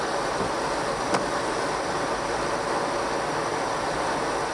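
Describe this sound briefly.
Steady road noise of a moving car heard from inside the cabin.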